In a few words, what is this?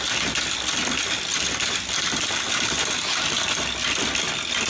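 bicycle drive mechanism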